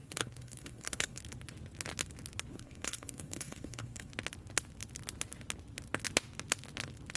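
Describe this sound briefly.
Wood campfire crackling, with many irregular sharp snaps.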